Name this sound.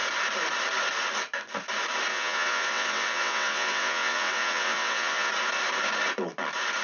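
radio static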